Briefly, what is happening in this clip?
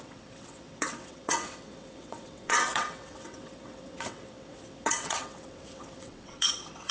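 Metal spoon and chopsticks tossing a vegetable salad in a stainless steel mixing bowl.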